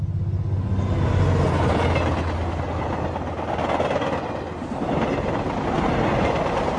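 Loud rushing rumble: a low steady hum that, about half a second in, builds into a broad noise swelling and easing in several waves.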